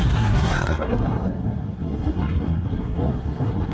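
Steady low rumble of a car driving, road and engine noise inside the cabin, turning quieter and duller about a second in.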